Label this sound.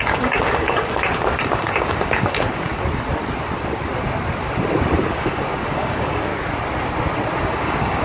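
applause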